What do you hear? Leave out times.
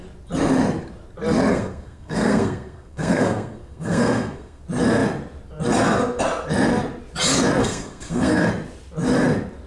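Throat-singing exercise: short guttural vocal pulses repeated in a steady rhythm.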